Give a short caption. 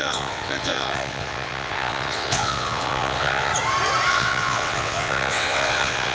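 Indoor volleyball gym ambience: continuous chatter and calls from players and spectators, with volleyballs being hit and bouncing on the court floor. A steady low hum runs underneath, and short high-pitched chirps come every so often.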